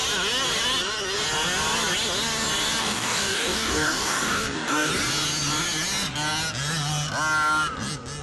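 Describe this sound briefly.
Several 1/5-scale petrol RC Baja buggies' two-stroke engines revving and easing off, their pitches overlapping and rising and falling as they race over sand.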